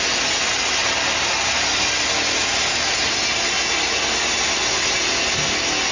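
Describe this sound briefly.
Sawmill band saw ripping lengthwise through a large old teak log.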